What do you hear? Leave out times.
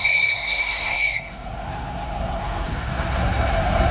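MÁV M62 diesel locomotive's two-stroke V12 engine running under power as it pulls a freight train of tank wagons away.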